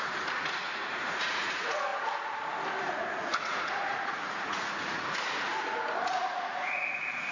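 Ice hockey play in an arena: sharp clacks and knocks of sticks, puck and boards over a steady background of players' and spectators' voices, with shouts in the middle. About six and a half seconds in, a steady high whistle starts, the referee's whistle.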